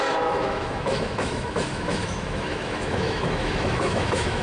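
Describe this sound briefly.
Empty coal hopper cars of a slow freight train rolling past, their wheels clicking over the rail joints.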